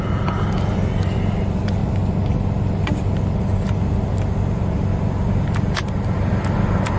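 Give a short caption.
A car engine idling steadily, heard from inside the cabin.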